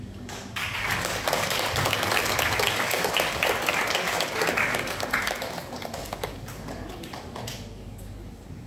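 Audience applauding: many hands clapping start about half a second in, hold for several seconds, then thin out to a few last claps and die away.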